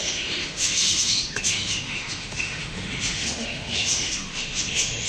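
Small birds chirping continuously, with a single sharp tap a little over a second in.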